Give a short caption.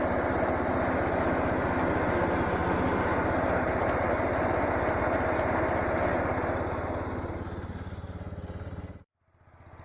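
Case 444 garden tractor's Kohler engine running up close with the mower deck, loud and steady.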